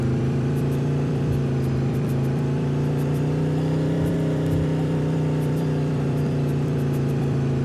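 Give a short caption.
Bus engine running hard at fairly steady revs.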